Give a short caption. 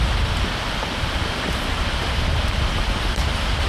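Wood fire crackling in a fire pit.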